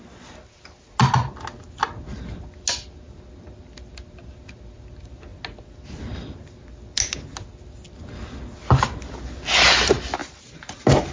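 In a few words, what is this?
revolver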